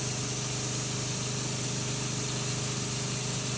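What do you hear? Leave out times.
Pressure washer running steadily, its wand spraying water to rinse a car: a constant pump hum under a hiss of spray.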